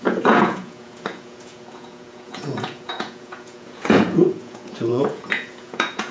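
Irregular metallic clinks and knocks as the intermediate gear set of a Land Rover LT230 transfer box is worked into its aluminium casing, with one sharper knock about three and a half seconds in. A man's low voice murmurs at times between them.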